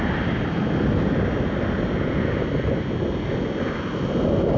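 Wind buffeting the microphone: a steady low rushing noise that gets louder near the end, with a few faint ticks just before it ends.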